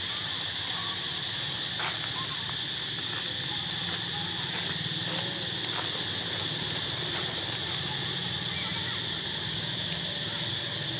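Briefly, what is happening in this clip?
Steady, high-pitched insect chorus of crickets or cicadas.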